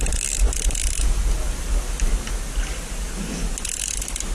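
Shimano Torium conventional reel being cranked against a fish on a bent jigging rod: a burst of fast clicking and whirring from the reel in the first second, and another shorter burst near the end, over a low wind rumble on the microphone.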